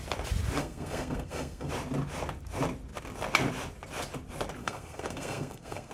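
Electrical cable and a draw string being hand-pulled through black twin-wall corrugated ducting, dragging against the duct's ridges in irregular scraping and rubbing strokes, with a sharper scrape about three and a half seconds in.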